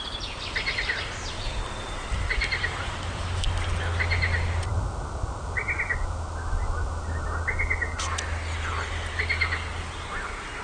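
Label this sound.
frog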